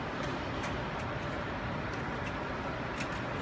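Steady city street background noise, with a few faint light clicks from a drink vending machine's pickup flap and slot as a hand reaches in for a drink.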